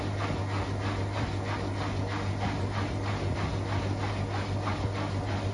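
Samsung 9 kg front-loading washing machine running mid-cycle: a steady low hum with a quick, even rhythm of short swishing ticks, about five a second.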